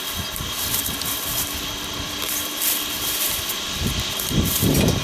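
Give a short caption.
Irregular clicks, snaps and rustling from bay tree branches and leaves being cut and pulled with hand tools.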